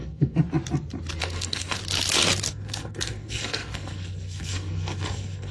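Foil wrapper of a Magic: The Gathering booster pack crinkling as it is handled and torn open, with one loud rip a little over two seconds in, then lighter rustling as the cards are pulled out.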